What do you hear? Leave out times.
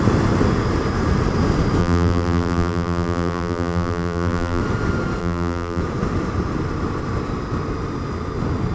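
1998 Honda VFR800's V4 engine accelerating.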